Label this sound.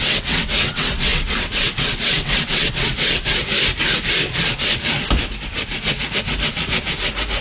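scrubbing brush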